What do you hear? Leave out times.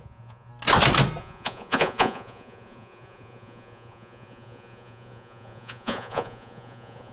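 A steady low hum with scattered sharp clicks and knocks.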